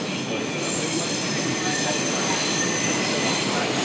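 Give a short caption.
R142 subway car running through a tunnel, heard from inside the car: a steady rumble of wheels and running gear, with thin, high wheel squeals that come and go over it.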